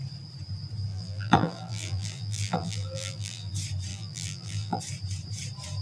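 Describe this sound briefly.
Wooden rolling pin rolled over a slice of bread on a plastic-covered counter, with a faint rubbing and a handful of sharp knocks as it bumps the surface.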